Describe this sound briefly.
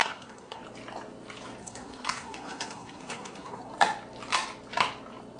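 An XL American Bully eating raw meat and chicken from a stainless steel bowl: irregular wet chewing and smacking, with clinks of teeth and food against the bowl.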